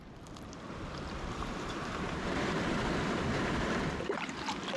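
Steady rushing outdoor noise that swells over the first few seconds, with a sharp clink about four seconds in and a few lighter ticks after it.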